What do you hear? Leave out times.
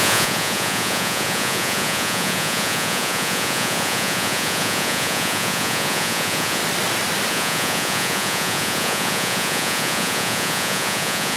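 Small woodland waterfall cascading over rock ledges.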